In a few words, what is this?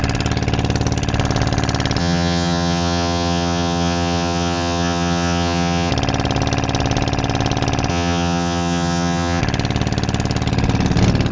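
boat engine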